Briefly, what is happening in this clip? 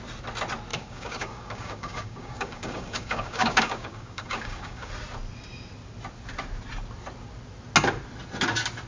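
Hard plastic instrument-cluster bezel of a third-generation Camaro being handled and held against the dashboard.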